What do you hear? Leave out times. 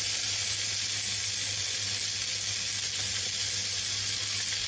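Floured cusk fillets frying in hot oil in a cast-iron skillet.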